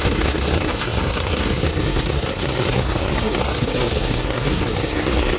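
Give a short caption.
Diesel engine of a John Deere backhoe loader running steadily as it tows a loaded boat trailer.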